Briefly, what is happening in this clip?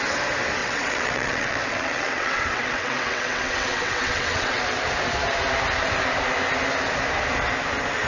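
Small two-stroke engines of Bambino-class racing karts running on track, several at once, their pitch rising and falling as the drivers accelerate and lift through the corners.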